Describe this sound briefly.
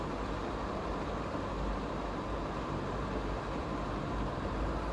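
Steady low rumble and hiss of background noise.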